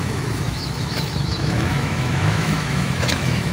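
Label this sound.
road traffic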